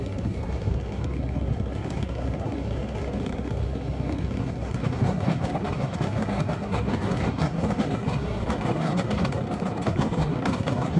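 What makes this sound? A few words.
aircraft engine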